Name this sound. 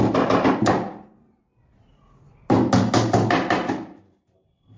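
hammer, angle grinder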